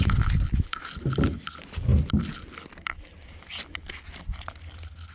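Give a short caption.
A wet gill net being handled over the side of a metal boat: the mesh crackles and scrapes with many sharp clicks.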